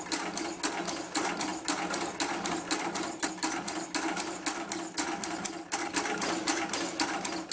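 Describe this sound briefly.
Automatic packing-clip making machine running steadily, its mechanism clattering in a fast, even run of clicks over a steady hum.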